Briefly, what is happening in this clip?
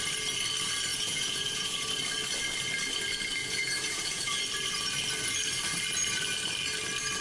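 Experimental cyclic percussion on a large spinning turntable: a dense, continuous jingling and rattling as a cluster of small bells is held against the rotating surface, over several steady ringing tones that hold throughout.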